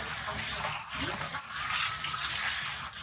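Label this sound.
bird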